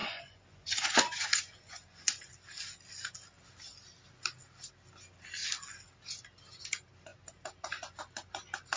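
Metal spoon scraping and scooping dry powdered firework composition off a paper sheet, with paper rustling; the loudest scrape comes about a second in. Near the end comes a quick run of light taps.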